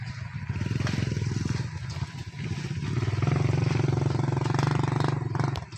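A small engine running at a steady pitch, growing louder about half a second in and dropping away abruptly about five and a half seconds in.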